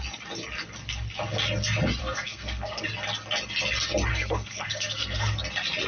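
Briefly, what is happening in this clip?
Heated milk poured in a thin stream from a steel pot, held high, into a wide round kaymak tray, splashing steadily. Pouring from a height is meant to make the milk foam, the key step in making kaymak.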